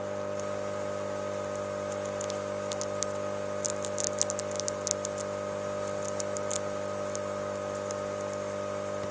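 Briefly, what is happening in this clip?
Baby roof rat gnawing and crunching a small snack.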